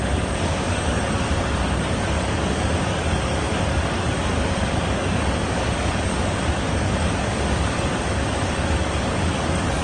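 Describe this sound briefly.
Steady drone of a Cessna Caravan's single PT6A turboprop engine and propeller, heard inside the cabin in flight.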